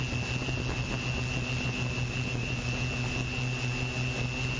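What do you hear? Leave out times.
Multirotor drone's electric motors and propellers running in flight, heard close up from a camera on the airframe.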